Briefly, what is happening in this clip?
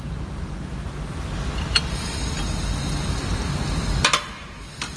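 A handful of sharp, separate metallic clinks and taps as a hand tool works on a mechanical diesel injector clamped in a steel bench vise, over a steady low background hum.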